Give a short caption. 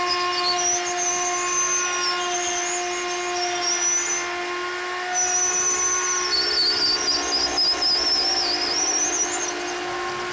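Router in a router table running steadily at high speed while a cordless drill spins a square wooden strip through a jig past the bit, turning it into a round arrow shaft. The cutting and the drill add a higher whine that wavers up and down over the steady motor note. The drill spins the blank too slowly, its battery running down, which the owner blames for the thread-like ridges the cut leaves.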